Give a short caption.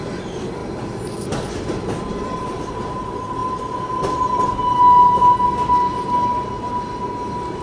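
Train rolling across a steel truss railway bridge: a steady low rumble with scattered sharp clicks.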